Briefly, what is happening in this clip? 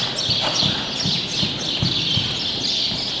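Hoofbeats of a young warmblood mare trotting on soft sand arena footing, dull thuds in the two-beat trot rhythm. A steady high chirping runs over them, louder than the hooves.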